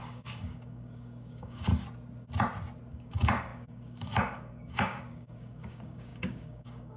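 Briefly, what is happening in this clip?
Kitchen knife chopping raw shrimp and green pepper on a wooden cutting board: irregular sharp knocks of the blade on the board, with a steady low hum underneath.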